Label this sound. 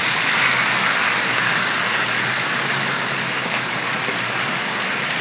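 rain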